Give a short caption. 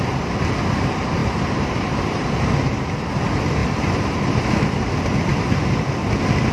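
Steady road noise inside a car's cabin at expressway speed: tyres on the pavement and wind, heavy in the low end.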